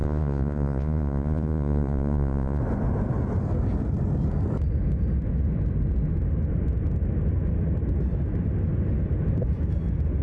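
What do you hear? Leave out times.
Erupting lava fountains making a loud, steady, deep rushing noise.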